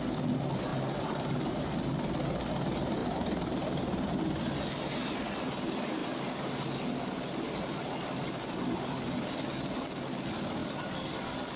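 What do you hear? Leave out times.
Police helicopter on the ground with its rotor turning: steady rotor and turbine noise.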